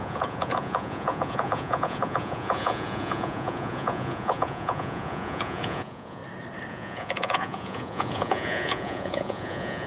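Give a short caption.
Screwdriver turning the green ground screw in a pool pump's wiring terminal.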